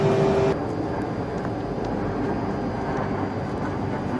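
Steady, even rumble of a commuter train standing at a station platform with its doors open, with no distinct events. Just under a second in, a different steady hum with two held tones cuts off suddenly.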